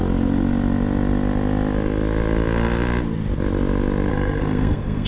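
Bajaj Pulsar NS200's single-cylinder engine running through a loud aftermarket exhaust while riding. The engine note breaks off briefly about three seconds in and then picks up again.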